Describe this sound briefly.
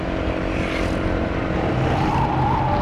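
Loud, steady riding noise from a moving motorcycle: wind rushing over the microphone with the engine running underneath.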